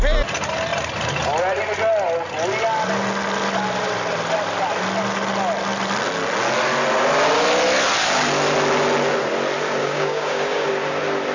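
Drag race car engine at the start line, held at a steady pitch in two short bursts. About seven and a half seconds in it launches with a rising rush of noise, then carries on as steady, even engine tones as it pulls down the track. Voices are heard early on.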